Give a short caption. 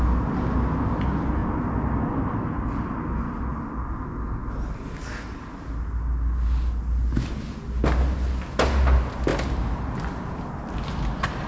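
Footsteps and camera handling noise while walking over a debris-strewn floor, with a few scattered knocks.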